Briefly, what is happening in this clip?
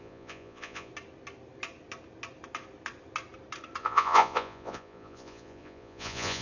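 Kitchen counter handling sounds: light clicks and taps of cups and objects set down on a stone countertop.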